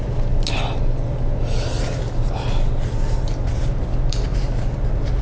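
Close-miked eating and handling noises: soft chewing and mouth clicks with hands rubbing together, including a sharp click about half a second in and another near the end, over a steady low hum.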